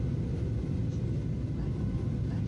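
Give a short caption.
Jet airliner cabin noise on final approach: a loud, steady low rumble of the engines and rushing air, heard from inside the cabin.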